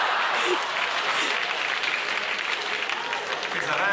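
Audience applauding: dense, steady clapping from a large crowd.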